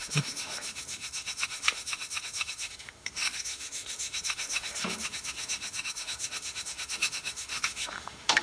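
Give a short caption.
Steel knife blade stroked back and forth on a hand-held, very fine Belgian whetstone: quick repeated scraping rubs of the blade through the stone's dark slurry, polishing the edge at the final honing stage.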